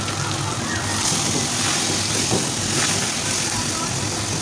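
Oil sizzling softly in a frying pan under freshly added chopped tomatoes, spices and fenugreek leaves, as a spatula stirs them together.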